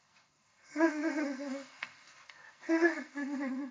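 A person humming two short phrases, each about a second long with a wavering, vibrato-like pitch.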